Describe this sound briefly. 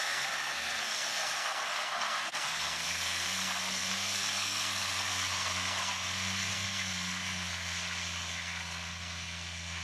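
Dump truck spreading gravel.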